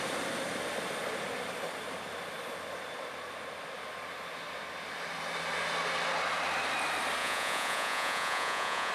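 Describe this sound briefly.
Northern Class 156 diesel multiple unit running along the platform, its diesel engine droning under the rumble of wheels on rail.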